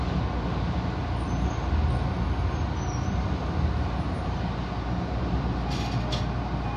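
Tokyo Metro Ginza Line 1000-series subway train running through a tunnel just after leaving a station, heard from the front of the train: a steady rumble and rush of wheels on rails.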